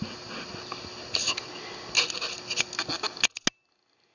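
Light clicks and rustling handling noise, then a sudden drop to near silence about three and a half seconds in.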